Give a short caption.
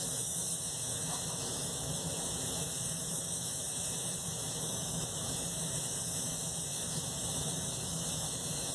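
Anest Iwata Classic Plus gravity-feed spray gun hissing steadily as compressed air atomises paint onto a car panel.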